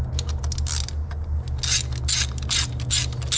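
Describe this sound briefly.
Hand ratchet on an extension and spark plug socket clicking as it backs out a spark plug from the Chevy Sonic's 1.8 L engine.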